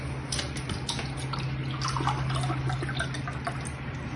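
Water poured from a plastic bottle into a small glass, faint trickling with small ticks and clinks.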